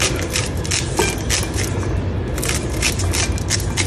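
Kitchen knife cutting kernels off a raw ear of corn: a quick, uneven run of short crisp cuts, about three or four a second, as the blade strips the cob into the salad bowl.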